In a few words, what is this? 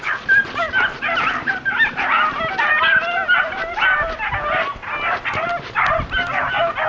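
beagles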